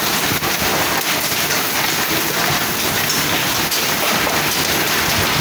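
Heavy hail and rain pelting down in a dense, steady hiss, with many small sharp clicks of hailstones striking.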